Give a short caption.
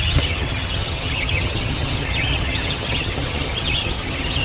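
Several birds singing, many short chirps overlapping, over a low outdoor rumble.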